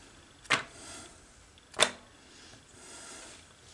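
Two short, light clicks about a second and a half apart, from hands handling a silicone resin mold and a small plastic measuring cup on a tabletop, over faint room hiss.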